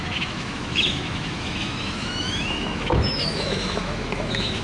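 Steady outdoor background noise with a few short, high chirping bird calls, and a single sharp knock about three seconds in.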